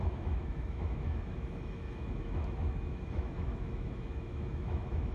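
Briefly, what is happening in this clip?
Nankai electric commuter trains standing at a terminal platform.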